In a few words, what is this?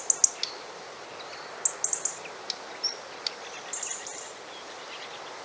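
black redstart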